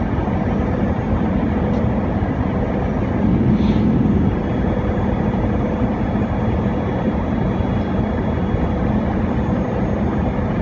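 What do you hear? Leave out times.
Steady engine and airflow roar of an Airbus A319 descending on approach, heard inside the cabin from a window seat beside the wing.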